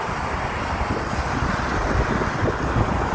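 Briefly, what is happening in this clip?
Steady road traffic on a flooded, wet highway: tyres hissing through water, with wind buffeting the phone's microphone.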